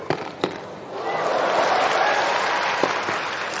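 Tennis rally on a hard court: a few sharp clicks of ball strikes and footfalls, then from about a second in the crowd's noise swells in excitement, with one more sharp ball strike near the end as the point is won.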